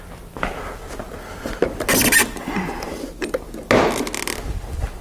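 Handling of white vinyl pergola parts: a few light clicks, a brief scrape about one and a half seconds in, and one sharp knock of vinyl about three and a half seconds in as a rafter block is worked out by hand.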